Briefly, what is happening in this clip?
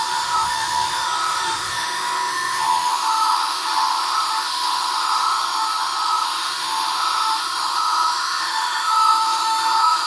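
Two Wild Turbo Fans, small high-speed cooling fans on the Traxxas Rustler VXL's motor and Velineon ESC heat sinks, running with a steady high-pitched whine of several tones.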